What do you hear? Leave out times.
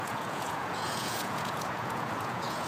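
Trikke carving scooter rolling and carving over rough asphalt: a steady rolling hiss with scattered light clicks and rattles.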